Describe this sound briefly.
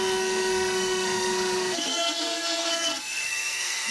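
Handheld rotary tool running at high speed, grinding a small steel bracket.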